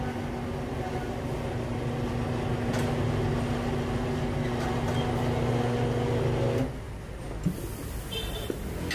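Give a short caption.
Wheel balancing machine spinning a car wheel and tire on a re-check run after the wheel weights are fitted: after a short burst of noise.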